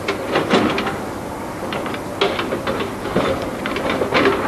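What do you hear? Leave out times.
Boeing 747-8's four General Electric GEnx-2B turbofans at take-off thrust during the take-off roll: a steady rush of jet noise broken by irregular sharp crackles and pops, several of them standing out loud.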